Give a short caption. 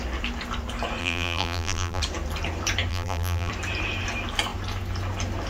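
Miniature schnauzer puppies lapping goat's milk from a shallow dish: faint, irregular wet clicks and drips.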